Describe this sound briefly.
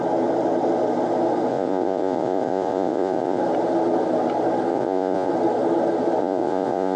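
Steady machine whir with a low hum of several held tones, unchanging in level.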